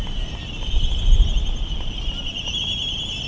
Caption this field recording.
Laysan albatross dancing ... Sand Island ... Midway Atoll ... open lavaliers on mini tripod ... back ground noise and windblast ...